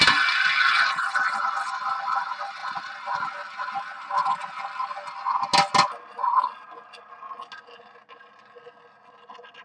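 Tabletop roulette wheel spun by hand, its ball sent around the bowl: a loud rolling rattle that starts suddenly and fades over several seconds, two sharp clacks near six seconds in, then a faint clatter as the wheel spins down.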